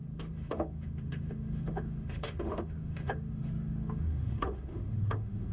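Scattered light metal taps and clicks from a hammer and a long flat screwdriver braced against a seized upstream oxygen sensor, meant to shock its stuck threads loose. A steady low rumble runs underneath.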